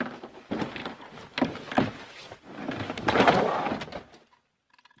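A backpack and gear being loaded into a car's open hatchback: rustling and scraping with several thunks, busiest and loudest about three and a half seconds in, then the sound cuts off suddenly.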